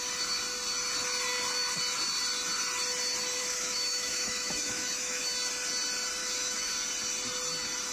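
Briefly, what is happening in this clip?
12 V, 120 W handheld car vacuum cleaner running steadily, a constant motor whine over a rush of air, while its nozzle is worked over a rubber car floor mat.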